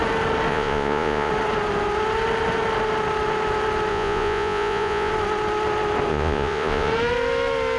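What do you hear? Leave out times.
Motor and propeller of a model aircraft whining at a steady pitch in flight over a rush of air.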